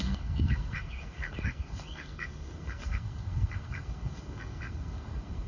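A duck giving a string of short quacks, a dozen or so spread over several seconds, over a low rumble.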